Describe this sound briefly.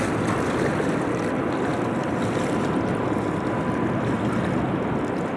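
Steady rush and wash of Rhine river water, an even noise without a rhythm, with a faint steady high tone underneath.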